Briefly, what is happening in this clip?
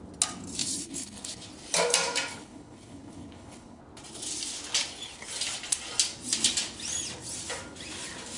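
Irregular rustling and scraping of wire or string being handled and pulled against wooden attic joists.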